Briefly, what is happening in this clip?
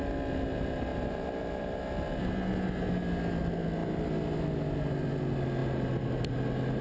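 Aprilia Tuono motorcycle engine ridden hard.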